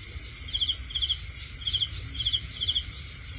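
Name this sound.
cricket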